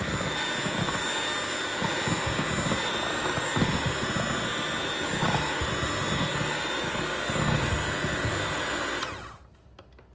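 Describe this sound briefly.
Flour being shaken through a mesh sieve, a quick run of light ticks and rattles.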